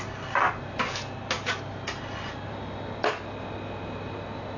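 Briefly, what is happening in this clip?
A long knife scraping excess chocolate off a clear plastic chocolate-bar mould and wiping on the rim of a glass bowl: scattered scrapes and light clicks of the blade against plastic and glass.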